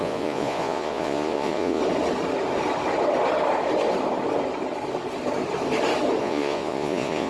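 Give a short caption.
Passenger train car running at about 77 km/h, heard from the rear end of the last car: a steady rumble and rattle of wheels on the rails. A few brief sharp clicks come through.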